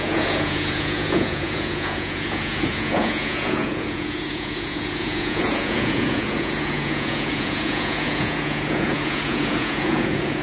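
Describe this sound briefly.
Jet-wash water spraying from a wash-bay brush and lance onto a van, a steady hiss over a low steady hum.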